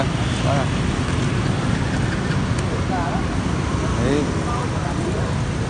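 Outdoor street-market ambience: a steady low rumble throughout, with scattered voices of people talking in the background.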